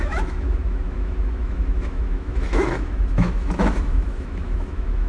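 A cardboard box and a paper leaflet being handled and rubbed, giving a few short scraping rustles. The loudest come about two and a half to three and a half seconds in. A steady low hum runs underneath.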